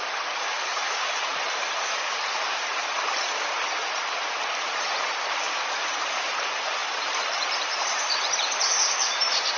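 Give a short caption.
Steady rush of flowing water with birds chirping now and then, a nature ambience bed.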